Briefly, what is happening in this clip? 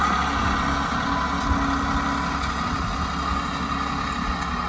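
Diesel tractor engine running steadily while pulling a disc harrow through tilled soil.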